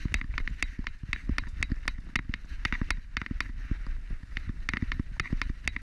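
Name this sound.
leash clip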